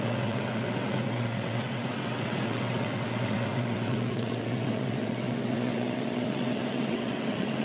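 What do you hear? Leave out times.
Single-engine floatplane's propeller engine running steadily, heard from inside the cabin during a landing on water.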